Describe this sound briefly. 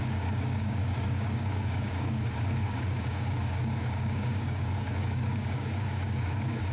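The Napier Railton's freshly rebuilt 24-litre Napier Lion W12 aero engine running steadily at standstill, a deep, even note.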